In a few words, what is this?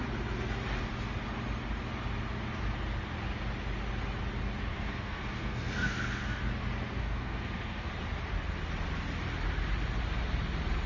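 truck engine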